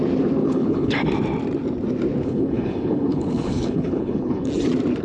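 Water sloshing against a plastic fishing kayak, with a knock about half a second in and scraping as a landing net holding a caught fish is hauled aboard, and brief splashes later on.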